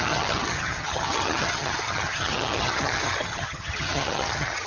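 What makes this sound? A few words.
lake waves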